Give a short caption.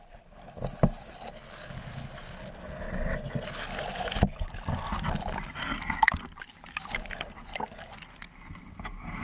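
Muffled water sloshing and gurgling around an underwater camera as it is raised and breaks the surface, with sharp knocks of the camera housing being handled.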